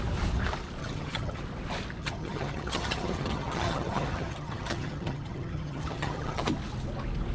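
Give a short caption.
Fishing boat's engine running steadily as a low rumble, with irregular sharp clicks and knocks over it.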